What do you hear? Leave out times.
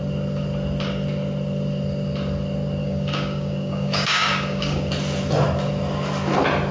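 Irregular knocks and clicks of an office chair's plastic and metal frame parts being fitted together during assembly.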